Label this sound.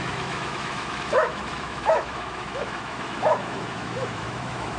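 dog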